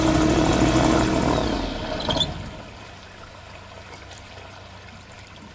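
Aeroprakt A-22 floatplane's engine and propeller running steadily as it taxis on the water, fading away over the first two and a half seconds, with a brief sharp high sound just after two seconds in. Faint background noise follows until the sound cuts off abruptly near the end.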